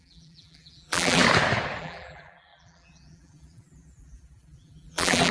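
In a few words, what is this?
shotgun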